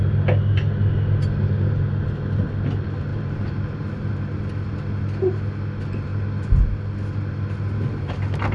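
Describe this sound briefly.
Microwave oven running with a steady hum while a butane lighter burns inside it, with sharp pops and crackles.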